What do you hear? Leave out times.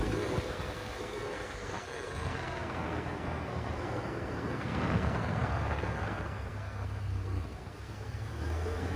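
ATV (quad) engine running and being revved.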